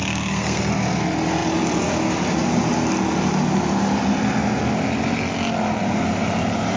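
A field of pure stock race cars running laps together on an oval, several engines at racing speed at once, their pitches shifting as cars come by close and draw away.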